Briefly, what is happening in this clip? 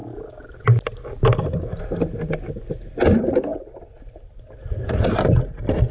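Muffled underwater sound while swimming over a shallow rocky bottom: water sloshing and gurgling past the camera, with a low rumble and scattered clicks and knocks.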